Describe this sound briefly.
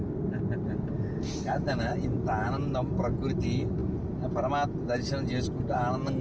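Steady engine and road noise inside a small car's cabin while it drives at about 55 km/h on a narrow country road.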